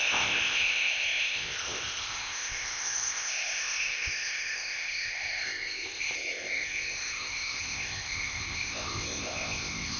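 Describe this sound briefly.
A power tool running with a steady high whine and hiss.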